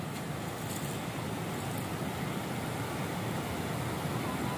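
Steady rush of water spilling over a dam's weir.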